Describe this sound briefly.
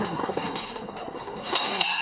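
Long flat metal bar being run through a hand-operated ring roller and bent into an arc: a continuous scraping rumble of the bar passing between the rollers with small metal clinks.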